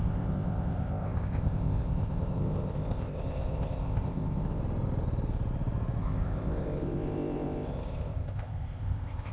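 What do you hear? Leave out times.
TVS Apache RR310's single-cylinder engine running under light throttle as the bike rolls over a rough dirt track.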